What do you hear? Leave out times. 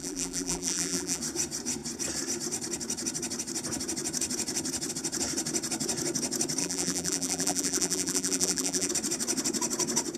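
Hand hacksaw sawing through the metal chucking spigot of a model engine flywheel held in a lathe chuck, with quick regular strokes.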